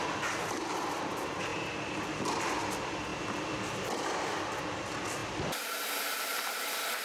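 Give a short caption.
Steady, loud machine drone with a constant hum, typical of the blower that keeps an air-supported tennis dome inflated.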